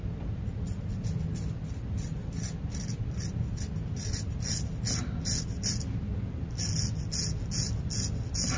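Art of Shaving straight razor scraping stubble off a lathered cheek in a quick series of short strokes, about three a second, with a brief pause just past the middle.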